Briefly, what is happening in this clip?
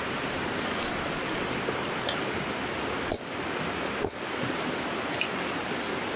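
River rushing steadily.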